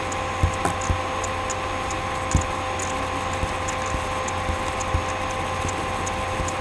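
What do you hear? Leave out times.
Steady electrical hum with about ten sharp clicks and taps scattered through it, from a computer keyboard and mouse being used.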